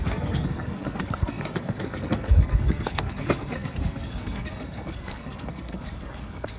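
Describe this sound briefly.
Donkeys' hooves clip-clopping on a paved road as they pull a wooden cart, a steady run of short knocks.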